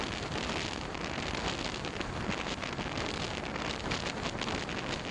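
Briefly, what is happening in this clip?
Wind buffeting the microphone of a camera mounted low on the outside of a moving car, beside the front wheel, mixed with tyre and road noise.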